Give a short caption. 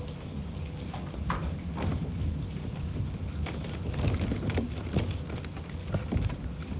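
Close handling sounds: soft rustling with irregular light clicks and scratches as a hand strokes young gray squirrels and their claws shift on a cotton sleeve.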